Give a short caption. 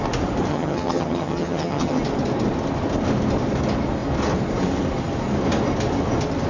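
Peter Witt streetcar rolling along the track, heard from inside the operator's cab: a steady rumble of wheels on rail with scattered clicks and knocks.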